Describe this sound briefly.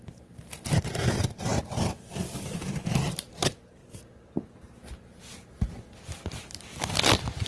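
Packing tape on a cardboard box being slit and torn, with scattered scraping and rustling of the cardboard.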